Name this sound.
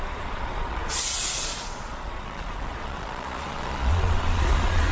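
bus air brake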